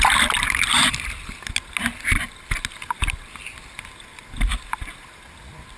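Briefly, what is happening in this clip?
River water gurgling, sloshing and splashing around a camera that is dipped at and below the surface of a fast, stony river, so the sound is muffled. It comes in irregular surges with crackling and a low rumble.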